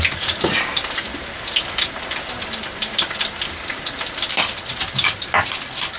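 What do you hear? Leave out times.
Stone roller crushing spices on a flat stone grinding slab (Nepali silauto and lohoro): irregular small taps, knocks and scrapes of stone on stone.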